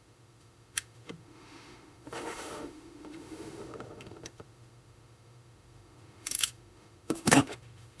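Small hand tools being handled and set down on a workbench cutting mat: scattered clicks and rustling, then two sharp knocks near the end.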